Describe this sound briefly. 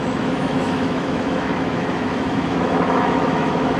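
Steady drone of idling vehicle engines, a constant hum that holds the same pitch throughout.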